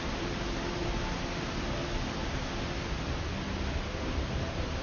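Waterfall rushing: a steady, unbroken roar of falling water.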